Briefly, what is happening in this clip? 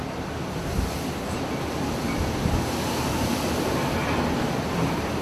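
Steady rumble and rushing noise of a ship under way.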